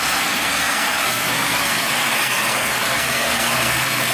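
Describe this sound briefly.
Vertical log band saw running and cutting through a log, a steady loud hiss of blade on wood, with a faint hum underneath that shifts now and then.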